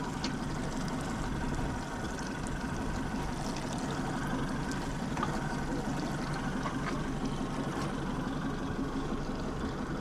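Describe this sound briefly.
Outboard motor running steadily, with water washing along the boat's hull.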